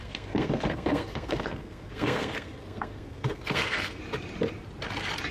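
Tissue paper and card rustling and crinkling as items are handled inside a cardboard box, with scattered light taps and clicks.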